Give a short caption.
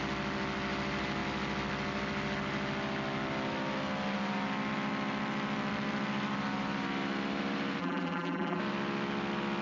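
Top 80 single-cylinder two-stroke paramotor engine running in flight, driving the propeller with a steady drone.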